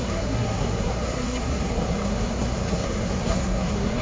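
A steady low mechanical hum over a faint hiss, with a few faint ticks in the second half.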